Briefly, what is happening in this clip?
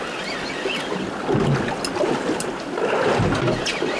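Small boat on choppy open sea: steady wind and water noise.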